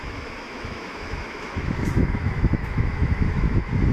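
Steady hiss with low, uneven rumbling of air buffeting the microphone, which grows louder a little under two seconds in.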